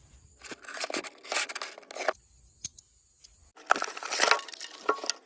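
Cardboard box being slit and torn open with a folding utility knife: two spells of irregular rasping and tearing, with a sharp click between them.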